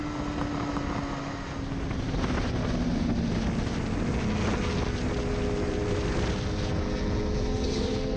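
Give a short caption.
Yamaha R6 sport bike's inline-four engine at freeway speed.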